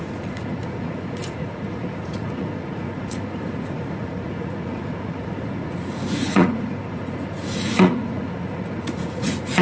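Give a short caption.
Chinese cleaver cutting eggplant on a round wooden chopping block: about ten sharp, separate knocks of the blade on the wood, irregularly spaced with long gaps, over a steady low hum.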